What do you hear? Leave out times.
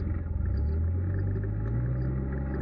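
Polaris RZR side-by-side's engine running as it drives a dirt trail, its pitch rising and falling with the throttle.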